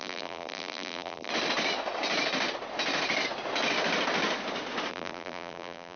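Amtrak San Diegan passenger train of Amfleet coaches with a trailing F40PH locomotive passing close at speed: a rush of wheel and air noise with a rhythmic clatter of wheels on the rails, about three beats every two seconds. The clatter fades away over the last couple of seconds as the train moves off.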